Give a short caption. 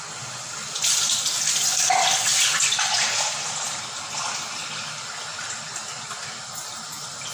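Water running from a kitchen tap.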